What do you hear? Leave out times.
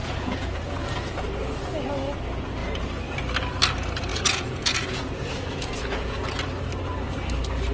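Self-checkout area ambience.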